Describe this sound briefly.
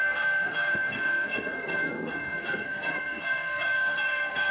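Canadian Pacific coal train passing close by, its hopper cars rolling over the rails with a loud, continuous rumble and clatter. A steady high-pitched squeal of several tones runs throughout, with a few brief louder clanks.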